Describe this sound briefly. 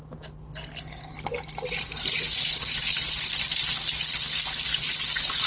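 Antifreeze pouring from a jug into a MerCruiser engine's coolant-fill hose and splashing as it overflows from the open thermostat housing down the engine block, the sign that the engine is full.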